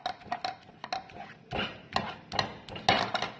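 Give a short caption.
Wooden spatula chopping and pressing cooked chicken pieces in a pan, a dense run of quick, irregular taps and scrapes against the pan as the meat is broken into shreds.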